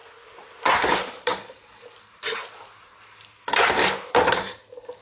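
Plastic slotted spatula stirring instant noodles and masala in a nonstick pot, scraping against the pot in a series of separate strokes, the loudest about three and a half seconds in.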